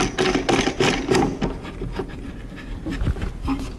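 A universal fence clamp being clamped down on a sacrificial table-saw fence: a quick run of sharp clicks and rattles in the first second and a half, then quieter handling scrapes and a few faint clicks.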